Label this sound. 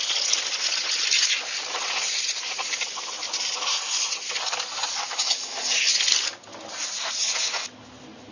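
steam cleaner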